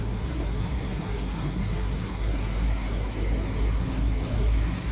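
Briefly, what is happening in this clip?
DB class 620 (Alstom Coradia LINT 81) diesel multiple unit pulling out and running past, its diesel engines droning steadily under power, with wind buffeting the microphone.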